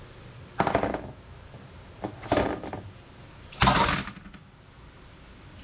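Metal baking tray of toasted eggshells clanking against a wooden table three times as it is set down and shifted, about a second and a half apart, the last knock the loudest.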